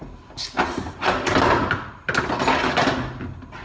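A kitchen drawer slid open and then slid shut: two noisy scraping strokes of about a second each, one straight after the other.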